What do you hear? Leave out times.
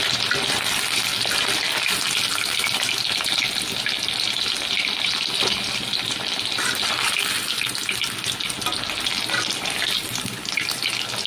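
Chicken pakora pieces deep-frying in hot oil in a metal kadai: steady sizzling full of small crackling pops, with a spatula stirring and turning the pieces.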